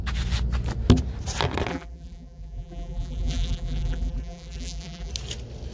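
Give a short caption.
Handling noise close to a phone's microphone: a cluster of scrapes, rustles and knocks.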